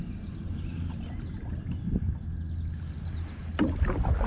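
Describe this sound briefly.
Paddle strokes on an Old Town Penobscot 164 canoe: the paddle splashes in the water and there are occasional knocks.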